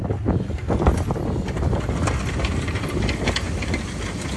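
Straight-piped 6.5 L Detroit Diesel turbo-diesel V8 of a Chevrolet K2500 plow truck rumbling with a crackly exhaust as the truck drives past, getting louder right at the start.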